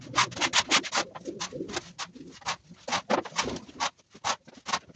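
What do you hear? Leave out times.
Brisk sweeping and scraping strokes on a concrete floor as straw litter and pigeon droppings are gathered up, in bursts with a couple of short breaks. Pigeons coo softly underneath.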